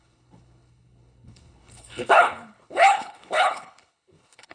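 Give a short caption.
Small dog barking.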